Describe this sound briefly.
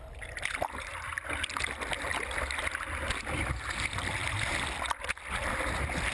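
Water rushing and splashing hard around a GoPro camera on a scuba board as it cuts through the lake surface.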